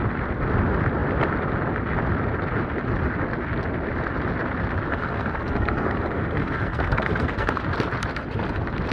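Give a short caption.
Mountain bike riding over loose, stony singletrack, heard from an onboard camera: a steady noisy rush of tyres rolling and crunching on gravel, with scattered rattles and knocks from the bike and camera mount.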